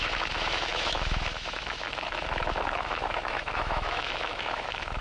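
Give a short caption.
Food sizzling and crackling in a metal pan over a cooking fire, a dense, steady crackle.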